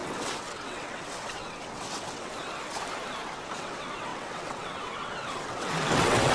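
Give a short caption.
Sea waves washing onto a rocky shore: a steady surf hiss that swells into several louder surges as waves break, with some wind.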